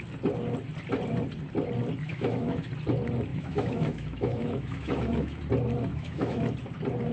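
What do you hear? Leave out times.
Top-load washing machine agitating a load of towels in soapy water.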